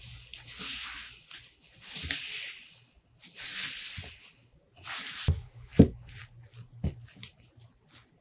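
A silicone spatula stirs shredded coconut through egg white and sugar in a glass bowl. Four rustling, scraping strokes come about every second and a half, and then a couple of sharper knocks and shorter, quieter pressing sounds follow in the second half.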